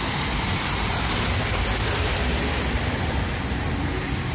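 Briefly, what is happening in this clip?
Cars driving through a flooded street: tyres swishing and splashing through the water with engines running, over a steady hiss of water.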